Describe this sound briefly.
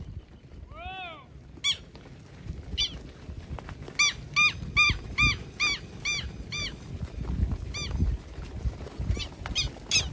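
Herd of Nelore calves on the move, with a low shuffle of hooves under runs of short squeaky, bird-like calls.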